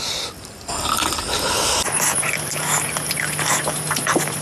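Close-miked chewing of a mouthful of chicken curry and rice, starting about half a second in, with many small, sharp, irregular mouth clicks.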